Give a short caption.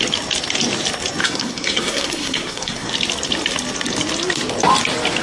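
Batter-coated egg pakoras deep-frying in hot oil in a steel wok, a steady crackling sizzle.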